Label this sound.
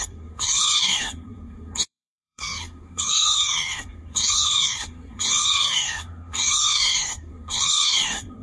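cat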